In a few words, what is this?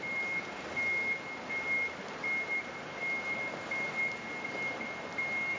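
reversing alarm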